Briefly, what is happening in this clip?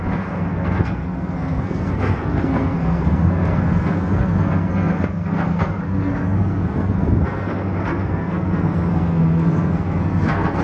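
Steady low engine drone of heavy vehicles, with irregular knocks and rattles scattered through it.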